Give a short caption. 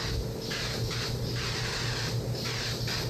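Compressed air hissing steadily from a hose-fed air tool.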